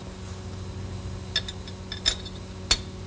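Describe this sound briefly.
A handful of light metallic clinks and taps, spread out, as small steel mounting screws are handled and set into the bolt holes of a metal carburetor adapter plate. A low steady hum runs underneath.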